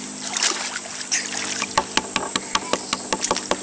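Water lapping and splashing softly around a swimmer. About two seconds in, steady hand clapping starts: sharp, evenly spaced claps, about five a second.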